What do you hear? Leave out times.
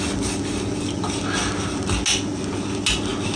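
Knife slicing a sea bream fillet away from the bone on a plastic cutting board: faint scattered scrapes and clicks.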